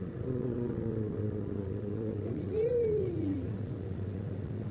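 Motorcycle engine running steadily while riding. A drawn-out, voice-like call rises and then falls in pitch about three seconds in, and it is the loudest sound.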